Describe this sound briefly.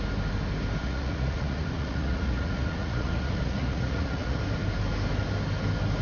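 Bombardier AGC regional multiple unit pulling away and moving off, its engines running with a steady low hum.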